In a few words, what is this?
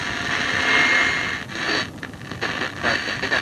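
radio static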